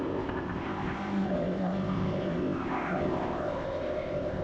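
Engines of several racing pickup trucks running hard on the circuit together, their pitch falling and rising as they brake and accelerate through the corner.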